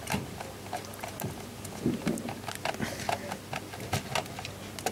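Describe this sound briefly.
Irregular small clicks and taps of a screwdriver and stiff wires against plastic screw terminals as a wire is fitted and tightened into a terminal of a DC injection braking unit.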